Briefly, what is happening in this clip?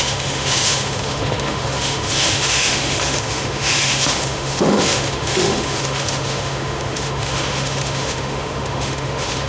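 A block of set jelly being grated by hand on a plastic grater blade: repeated soft rasping strokes, with the rustle of a plastic glove.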